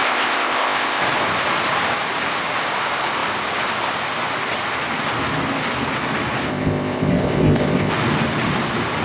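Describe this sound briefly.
Steady heavy rain pattering on a corrugated metal roof.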